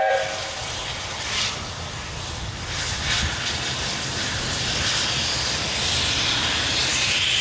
Sound effects > Other mechanisms, engines, machines
Steamtrain start and roll past from station
Umgeni Steam Railway steam loco pulling out of Kloof station in Durban South Africa. Whistle then shunt past and roll on. Can be used in full or lots of different sounds.